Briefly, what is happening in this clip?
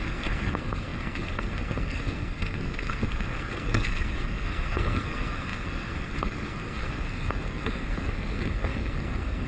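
Water lapping quietly against a fishing kayak's hull, with a low wind rumble on the microphone and a few scattered faint clicks.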